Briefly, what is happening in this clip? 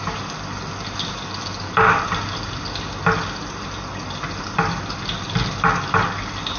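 Raisins, cashews and whole spices frying in a pan of oil with a steady sizzle. A wooden spatula knocks and scrapes against the pan and a ceramic plate at irregular moments as the fried raisins and cashews are scooped out.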